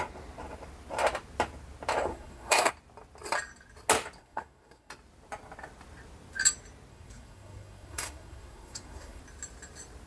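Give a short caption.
Hand work on a scooter exhaust silencer.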